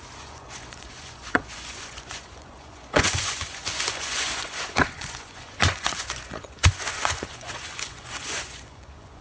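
Hatchet chopping into wood: a light tap, then four hard strikes about a second apart, the first the loudest, with rustling between them.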